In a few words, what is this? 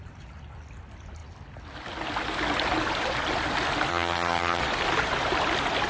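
stream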